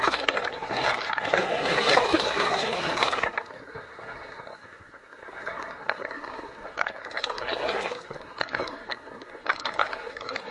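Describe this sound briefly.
Fast, swollen river water rushing and splashing right against a camera riding at the surface, the lens dipping in and out of the water.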